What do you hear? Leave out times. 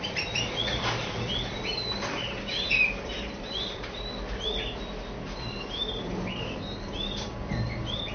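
A roomful of canaries chirping at once.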